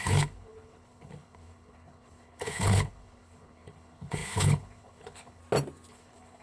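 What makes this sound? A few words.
electric screwdriver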